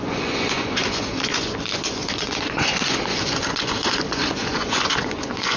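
Small clear plastic parts bag crinkling and crackling in the hands as it is handled, in irregular crackles throughout.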